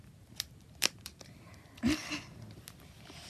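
Foil booster-pack wrapper being torn open and handled: a few sharp crinkling clicks, then a short rustle about two seconds in.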